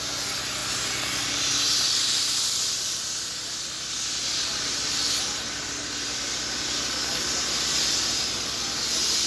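Railway breakdown crane at work: a loud steady hiss that swells and eases every few seconds, over a low, steady engine hum. It cuts off abruptly just before the end.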